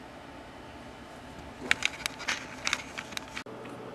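Low steady bench hum, then a cluster of light, sharp clicks and taps over about a second and a half: small handling noises at the workbench around the IF transformer and its tuning capacitors. Near the end the background cuts abruptly to a steadier hum.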